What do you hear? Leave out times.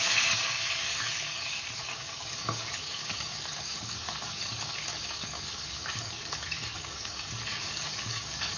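Hot oil sizzling loudly around a whole fish frying in a wok.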